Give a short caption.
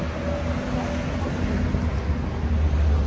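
Street traffic on a wet road.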